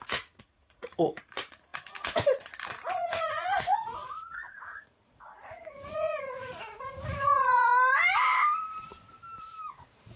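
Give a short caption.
A few sharp clicks and knocks of hard plastic toy parts being pressed together.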